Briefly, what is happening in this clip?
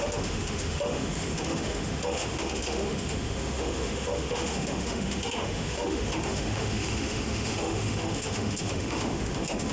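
Typhoon rain, an even hiss with scattered sharp drip ticks.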